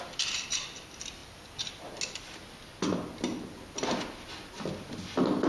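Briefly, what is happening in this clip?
Hand tools clinking and scraping at a bulkhead fitting on a plastic tank wall as it is worked by hand.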